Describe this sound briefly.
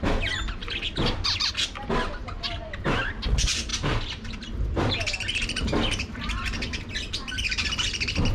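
Budgerigars chirping and squawking.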